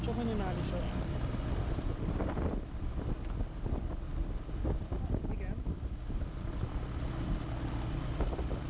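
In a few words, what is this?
aircraft engine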